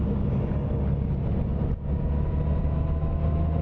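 Honda Gold Wing motorcycle under way, heard from the rider's seat: a steady engine hum mixed with wind and road noise. There is a brief dip about halfway through, then a faint whine that rises slowly.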